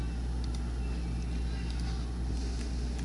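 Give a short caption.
A steady low hum under constant background noise.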